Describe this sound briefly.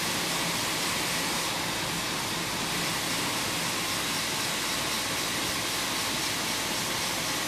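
Steady, even noise of sock-knitting machinery running on a factory floor, with no clear rhythm or knocks.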